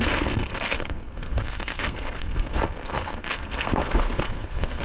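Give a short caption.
Packaging crinkling and rustling while items are handled and pulled from a box, with a few sharp clicks.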